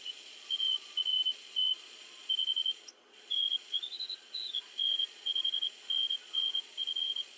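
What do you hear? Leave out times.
A Morse code (CW) signal picked up on a homebrew 40-metre regenerative receiver, heard through its speaker as a keyed beep tone over faint hiss.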